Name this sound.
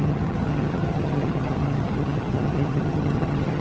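car interior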